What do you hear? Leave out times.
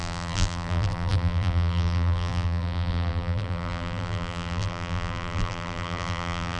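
Heavy diesel truck engine idling with a steady low drone.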